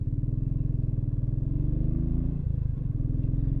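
Motorcycle engine running at road speed under the rider: a steady low thrum whose pitch climbs slightly, then eases back a little past halfway.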